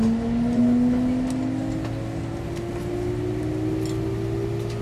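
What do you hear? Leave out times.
Electric train running, heard from inside the car: the traction motors' whine climbs in pitch as the train gathers speed, over a steady low hum and rumble of running noise, with a few sharp clicks from the wheels on the rails.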